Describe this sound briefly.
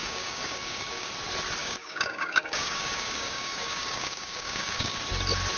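Dedra 1900 W electric pressure washer running with a steady whine while its high-pressure water jet hisses against a dirty metal box.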